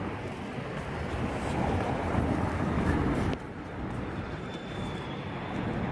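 Steady street noise of road traffic, with wind rumbling on the phone's microphone. It eases slightly about three seconds in.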